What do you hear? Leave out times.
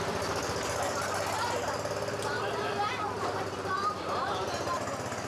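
A small engine running steadily with a fast, even beat, with people's voices in the background.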